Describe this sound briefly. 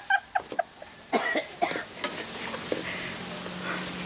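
Hearty laughter.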